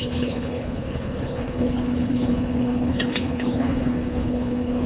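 A few light metallic clicks of a wrench being set on a bolt of a truck transmission's shift housing, about three seconds in, over a steady low hum from an unseen machine.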